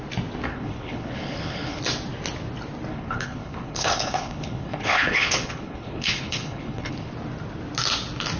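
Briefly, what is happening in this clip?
Close-miked eating of a seafood boil: crab and shellfish shells picked and broken apart by hand, with chewing and mouth sounds, heard as a run of sharp clicks and crunches.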